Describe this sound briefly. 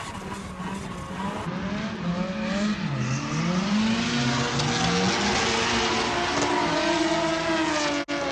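Drift cars sliding.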